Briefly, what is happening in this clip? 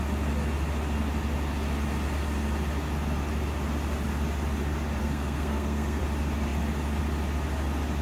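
Fire engine's motor running steadily while it drives the water pump for the aerial ladder's stream: a deep, constant drone under a steady hiss.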